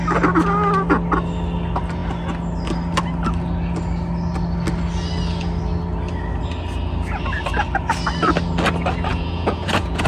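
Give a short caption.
Backyard hens clucking.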